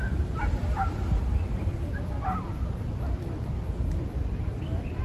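Wild birds giving short, sharp calls, several in quick succession in the first half and fainter ones later, over a steady low rumble.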